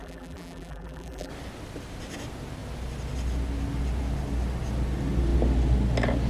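Pencil scratching on paper as the margin of a print is written on, in short faint strokes. Under it, a low rumble grows louder toward the end.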